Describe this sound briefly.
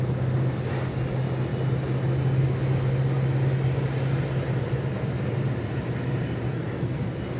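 Engine of a heavy vehicle running steadily, heard from inside its cab while driving.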